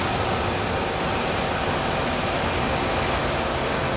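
Steady jet-engine rush from a Boeing 767-300ER as the airliner rolls along the runway.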